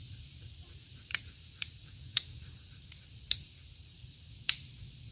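Spring-loaded scissors of a Victorinox Huntsman Swiss Army knife being worked open and shut: a string of sharp clicks, five loud and one faint, starting about a second in and irregularly spaced.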